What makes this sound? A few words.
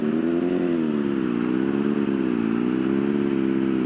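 motorcycle engine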